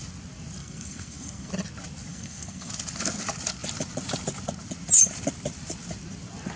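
Dry leaf litter crackling and rustling under macaques moving across it, a quick run of small clicks, with one short high-pitched squeak about four and a half seconds in.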